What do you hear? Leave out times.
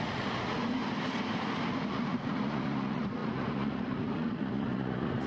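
Steady jet noise of a formation of eight F-16 Fighting Falcon fighters flying low overhead.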